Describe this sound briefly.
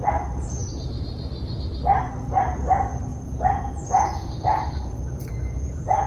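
A dog barking in short runs of two to four barks, with brief pauses between runs, over and over.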